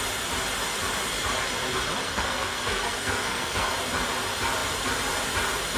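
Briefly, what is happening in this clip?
Peppercorn A1 steam locomotive Tornado pulling away slowly with a train, its three-cylinder exhaust chuffing in a regular rhythm over a hiss of steam.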